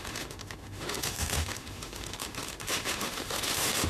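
Grey plastic mailer bag being crinkled and torn open by hand: irregular rustling and ripping, with louder bouts about a second in and near the end.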